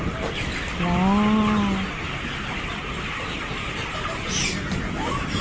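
A large flock of broiler chickens makes a continuous din of peeping and clucking. About a second in, one lower, drawn-out call lasts about a second. A short, sharp noise stands out just before the five-second mark.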